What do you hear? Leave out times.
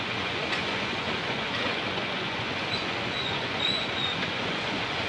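Indian Railways passenger train's sleeper-class coaches rolling past on the track: a steady rush and rattle of wheels on rail.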